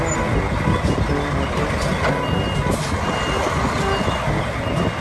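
Concrete mixer truck's diesel engine running as the truck moves slowly, with a few short high beeps over the low rumble.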